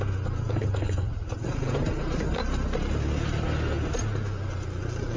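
Motorcycle running at low speed, its engine a steady low hum, with irregular clinks and rattles as it jolts over a broken, muddy road.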